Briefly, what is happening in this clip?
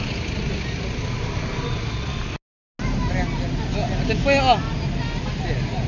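Roadside traffic on a highway: a steady low rumble of vehicles.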